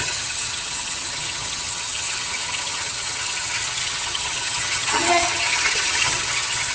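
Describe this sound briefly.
Sliced onions frying in hot oil in a metal pan: a steady sizzle.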